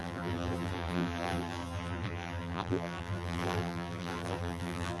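Motorboat engine running steadily, with a rushing haze of wind and water noise over it.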